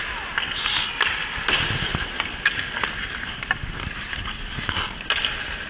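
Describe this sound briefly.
Ice skate blades scraping and gliding on rink ice, with several sharp clacks of hockey sticks striking the puck and ice.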